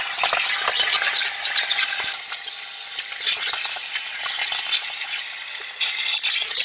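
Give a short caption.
Canister vacuum cleaner running.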